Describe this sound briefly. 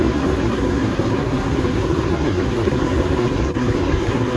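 Steady drone of a ship's engine-room machinery.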